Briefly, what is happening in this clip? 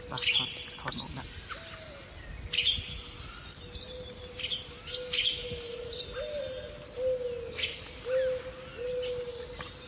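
Wild birds calling.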